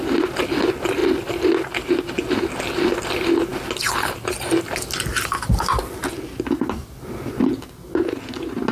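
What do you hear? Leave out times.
Close-up crunching and chewing of dry clay: pieces of a miniature clay pot are bitten off and chewed.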